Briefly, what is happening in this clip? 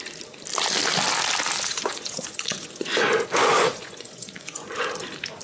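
A person eating Chapagetti black-bean instant noodles with kimchi.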